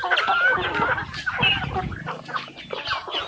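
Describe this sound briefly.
A flock of chickens feeding together, with many short clucks and chirps overlapping throughout.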